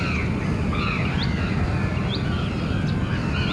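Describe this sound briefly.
A chorus of crows cawing continuously, many calls overlapping, over a steady low rumble of city sound.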